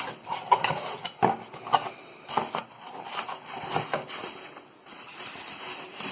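Unboxing handling: a cardboard box being opened and a plastic-bagged battery charger lifted out, with irregular rustling of the wrapping and light knocks against the box.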